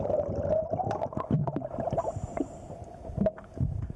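Underwater sound beneath a boat hull: a steady, wavering hum with scattered sharp clicks and bubbling, typical of a scuba diver's breathing regulator and exhaled bubbles heard through the water.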